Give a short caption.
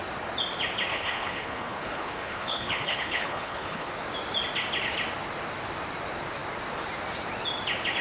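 Natural outdoor ambience.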